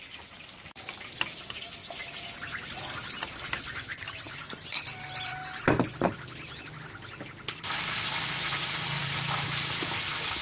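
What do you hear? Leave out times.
A metal spoon scraping and clinking in a ceramic bowl as a tamarind fish sauce is stirred.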